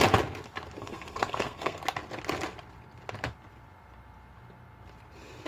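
Clear plastic snack bag crinkling as it is handled for about three seconds, then much quieter, with a single click a little past the middle.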